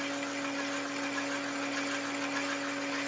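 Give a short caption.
Electric pottery wheel motor humming steadily.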